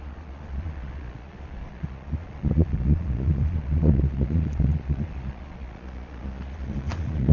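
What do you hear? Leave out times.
Outdoor walk ambience.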